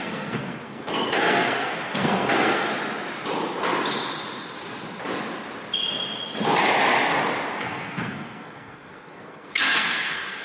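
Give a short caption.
Squash rally.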